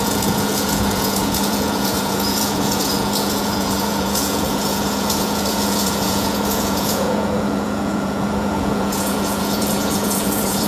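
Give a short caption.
DK7735 wire-cut EDM machine running mid-cut.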